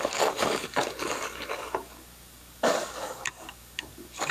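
Thin plastic bag rustling and crinkling as a small cardboard-boxed item is pushed into it, then another short burst of rustling and a few light knocks as items are handled in a box.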